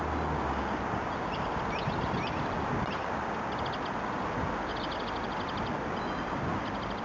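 A croquet mallet strikes a ball once, a single sharp click about three seconds in. A bird calls in short rapid runs of chirps before and after it, over steady outdoor background noise.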